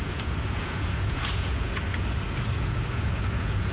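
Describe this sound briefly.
Steady low rumble of room noise in a lecture hall, with a few faint clicks.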